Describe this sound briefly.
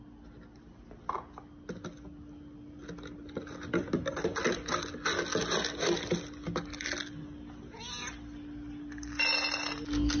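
Dry cat kibble rattling and clicking as it is scooped from a plastic jar and poured into a steel bowl.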